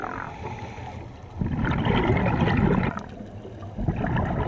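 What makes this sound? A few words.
scuba bubbles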